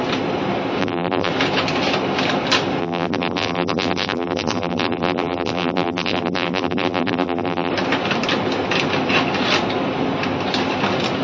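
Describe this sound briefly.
Curry simmering in a covered aluminium pot on the stove.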